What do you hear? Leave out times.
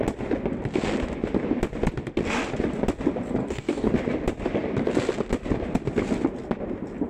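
Aerial fireworks bursting in a dense, unbroken barrage of bangs and crackling, with a few louder blasts standing out.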